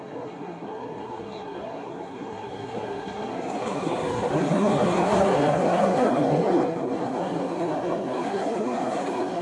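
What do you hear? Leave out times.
MBTA Orange Line subway train passing close by.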